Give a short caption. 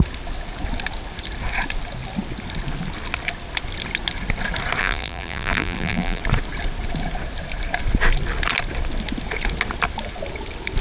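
Underwater sound heard through a GoPro's waterproof housing: a muffled rumble of moving water with irregular sharp clicks and knocks scattered through it.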